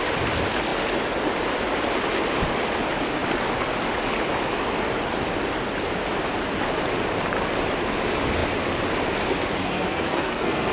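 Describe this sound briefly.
Fast, shallow river rushing over rocks in a riffle, a steady hiss.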